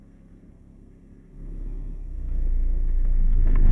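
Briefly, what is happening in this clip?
Volkswagen car's engine pulling away in first gear as the clutch is let out slowly, heard from inside the cabin as a low rumble.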